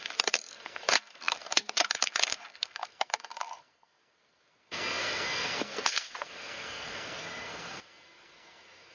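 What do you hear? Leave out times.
A car tyre slowly crushing plastic objects on asphalt.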